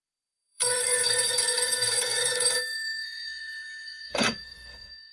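Telephone bell ringing once for about two seconds, its tone dying away slowly after the ring stops, followed by a short clunk near the end.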